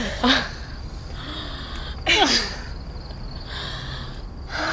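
Girls laughing breathlessly and gasping for breath in short bursts, the clearest about half a second and two and a half seconds in.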